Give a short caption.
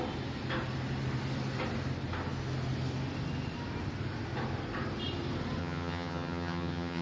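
Steady highway traffic: the engines of motorcycles, cars, autorickshaws and buses running and tyres on the road, making a continuous hum. A few short sharp sounds stand out now and then.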